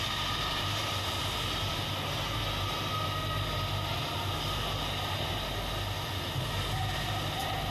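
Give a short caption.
Ice hockey game ambience in an indoor rink.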